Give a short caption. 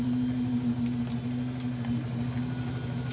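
A concrete mixer's single-cylinder diesel engine running steadily, its pitch shifting slightly now and then.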